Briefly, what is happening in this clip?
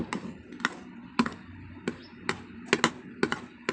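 Metal spoon clinking and scraping against a ceramic plate while scooping rice and scrambled egg.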